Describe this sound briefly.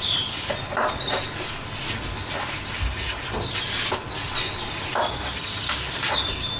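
Paper towel rubbing and rustling against a ride-on mower's metal brake disc, with a few light knocks as the disc is handled and set on a wooden bench.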